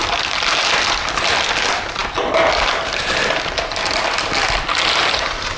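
Rustling and crinkling of packing material and cardboard as a hydraulic valve body is unpacked from its shipping box, in uneven bursts of crackle.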